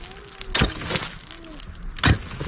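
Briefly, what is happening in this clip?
Pickaxe blade striking into dry, packed earth.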